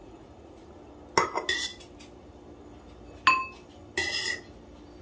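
Metal knife and fork clinking and scraping against a plate and bowl while cooked salmon is lifted off its skin: a clink about one and a half seconds in, a sharper ringing clink about three and a half seconds in, then a short scrape.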